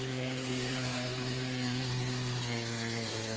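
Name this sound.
truck engine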